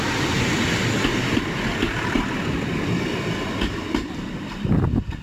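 Class 150 diesel multiple unit passing close by: a steady rumble of wheels on rail, with irregular sharp clacks over the rail joints, dying away at the end as the train moves off.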